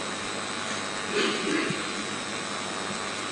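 Steady background hiss with faint high, steady whines, the room and sound-system noise under a pause in the reading. About one and a half seconds in there is a brief, faint vocal sound from the reader.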